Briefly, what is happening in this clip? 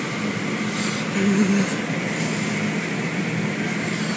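Automatic car wash machinery running with a steady hum and low tone, heard from inside the car.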